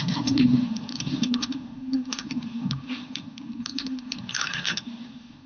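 Scattered small clicks and rustles of handling over a faint steady low hum, with the clicks thickest in the second half.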